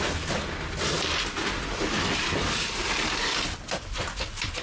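Pea gravel crunching and scraping as it is shifted and packed under plastic drain pipes, with a few sharp clicks of stone about four seconds in.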